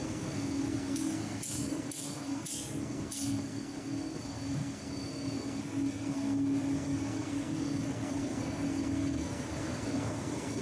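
Steady hum of running machinery, with a quick series of about five light metallic clinks between about one and three and a half seconds in as the steel parts of a HiMSEN fuel pump are handled and fitted together.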